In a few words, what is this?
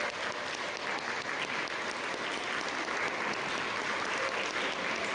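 applause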